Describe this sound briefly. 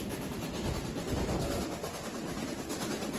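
Steam-hauled train running, heard from an open carriage: the locomotive working ahead and the carriage wheels clattering over the track.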